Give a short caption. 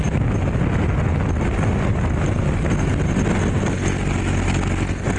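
A vehicle engine running on the move, its pitch shifting up and down, under steady road and wind noise from travel along a wet road.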